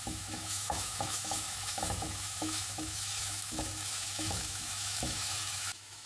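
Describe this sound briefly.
Sliced onion and carrot sizzling in oil in a frying pan while a wooden spatula stirs them, scraping and tapping against the pan; tomato paste and ground spices are frying in with them.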